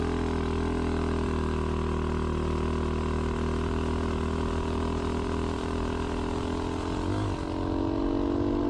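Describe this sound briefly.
Tillotson 225 single-cylinder four-stroke minibike engine, fitted with 1.2 ratio rocker arms and a racing cam and head, running wide open on a top-speed run.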